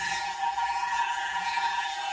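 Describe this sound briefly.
Federal Signal Thunderbolt 1000T civil defense siren sounding its steady alert tone as a monthly test. The pitch holds level with no rise or fall, and the horn rotates as it sounds.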